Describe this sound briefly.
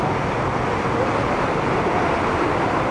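Cars and a pickup truck driving slowly through floodwater on a road: a steady rush of tyres ploughing and swishing through the water under running engines. Wind rumbles on the microphone.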